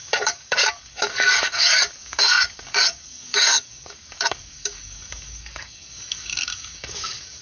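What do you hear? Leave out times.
A spoon scraping and knocking against a camping cook-set pot and pan while scooping out rice.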